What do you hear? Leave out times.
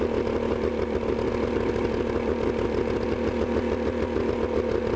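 Johnson 40 hp outboard motor running steadily on a test run after a water pump repair, its cooling stream now pumping strongly.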